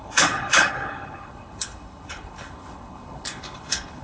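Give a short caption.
Clanks and clicks of hands working a bracket on a metal awning frame.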